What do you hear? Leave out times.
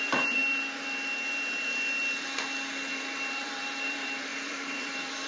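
Toy vacuum cleaner running with a steady whirring hum as a toddler pushes it across the carpet, with a few sharp knocks as it is bumped about.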